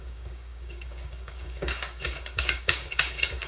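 Small metal parts clicking and clinking together in a quick, irregular run of light ticks that starts about halfway in: steel assembly bolts being handled during the chair's assembly.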